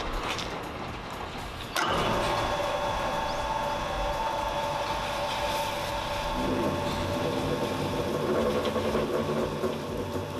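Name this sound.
centrifuge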